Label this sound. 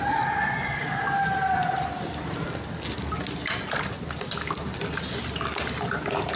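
dripping liquid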